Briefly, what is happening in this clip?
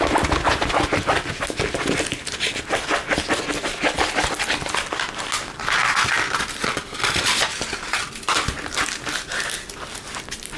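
Rolled diamond painting canvas with its plastic cover film crinkling and rustling as it is unrolled and flattened by hand.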